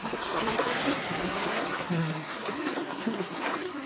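Small hill stream flowing steadily, a continuous rush of water, with faint voices in the background.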